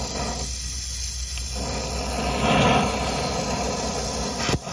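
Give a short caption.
Oxy-acetylene brazing torch flame hissing steadily as it heats a copper braze joint to unsweat a refrigerant service valve, with sharp crackles and pops in the later part.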